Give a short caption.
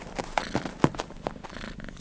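Domestic cats purring up close, a rhythmic pulsing purr that rises and falls with each breath.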